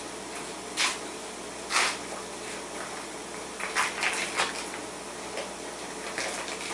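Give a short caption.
Ground venison sizzling steadily in a skillet over a gas burner, with irregular sharp crinkles and rustles as a cream cheese wrapper is opened by hand.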